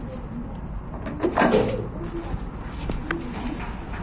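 Pigeons cooing softly, with one short, louder knock about one and a half seconds in.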